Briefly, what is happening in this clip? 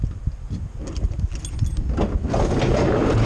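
Sectional garage door being pushed up by hand, its rollers rattling and rumbling along the tracks, with scattered clicks, getting louder as the door rises.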